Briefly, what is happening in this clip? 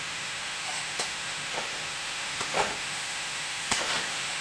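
Vegetables stir-fried in a metal kadhai.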